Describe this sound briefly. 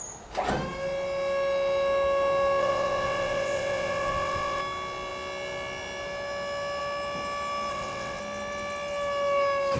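Electric motor whining steadily as it tilts an enclosed trailer body back onto its rear for loading.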